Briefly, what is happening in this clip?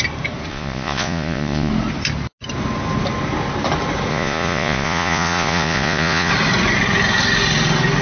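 Roadside traffic noise.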